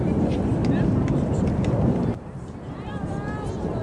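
Low rumble of wind on the microphone at an outdoor lacrosse field, with scattered sharp clicks and faint voices. About two and a half seconds in, the sound cuts abruptly to a quieter background with distant voices.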